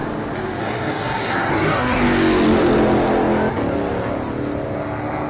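Stock Car Brasil race car's V8 engine at high revs passing close by, its pitch rising and then falling. Nearly three and a half seconds in, the level drops sharply and the engine runs on more quietly.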